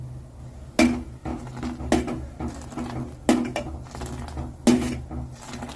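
A steel strainer scooping hot masala chai and pouring it back into a steel pot to froth it, knocking sharply against the pot five times, with splashing of the poured tea in between.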